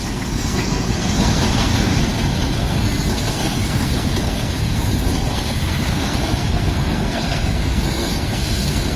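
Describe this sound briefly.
Union Pacific coal train's gondola cars rolling past: a steady rumble of steel wheels on rail with continuous clatter over the track.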